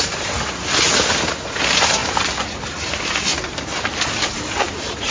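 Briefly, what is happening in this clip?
Nylon sleeping bag and its stuff sack rustling and swishing in irregular bursts as they are pulled apart and shaken out.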